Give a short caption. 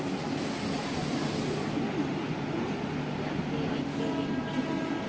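Passenger train coaches rolling slowly past along a station platform, a steady rumble of wheels on the rails.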